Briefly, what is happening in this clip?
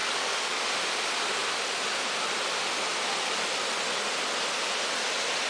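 Chagrin River waterfall, a wide curtain of water pouring over a rock ledge: a steady, unbroken rush of falling water.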